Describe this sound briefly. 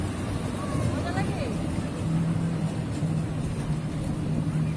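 Small caterpillar-style kiddie roller coaster train running around its track: a steady rumble of wheels on the rails with a low hum, and riders' voices faint underneath.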